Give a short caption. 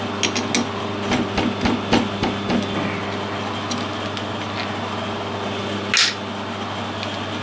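Metal clinks and knocks of a chuck key working a lathe's three-jaw chuck while a small aluminium bush is handled in the jaws.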